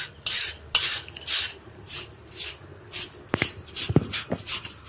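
Boiled potato being grated by hand on a flat stainless-steel grater, a rasping stroke about twice a second.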